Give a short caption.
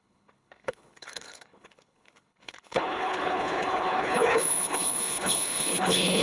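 Handling of CV-joint parts and scattered clicks.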